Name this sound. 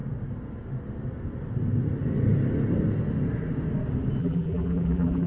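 rumble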